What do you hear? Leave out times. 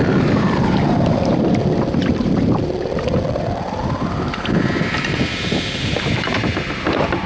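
Wind buffeting the microphone and water noise on a kayak at sea. A hollow whoosh rises in pitch, falls.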